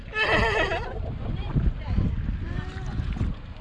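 A brief high-pitched woman's voice about half a second in, with a wavering pitch, then faint murmured voices over a steady low rumble.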